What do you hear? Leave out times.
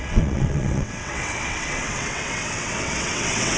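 Shockwave jet truck's jet engines running with a wavering high whine.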